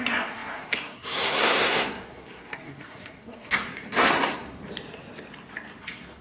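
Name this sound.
slurping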